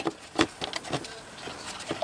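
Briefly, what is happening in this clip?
Scattered clicks and knocks of a gloved hand working the oil filter cap and cartridge loose from their housing on a Volvo V50 engine, with a couple of sharper knocks.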